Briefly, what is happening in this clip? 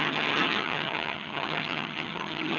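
A SANY hydraulic excavator's diesel engine runs steadily under load.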